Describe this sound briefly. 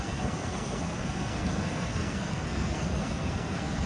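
Ocean surf breaking on a rocky shore: a steady rumbling wash of waves with no distinct single events.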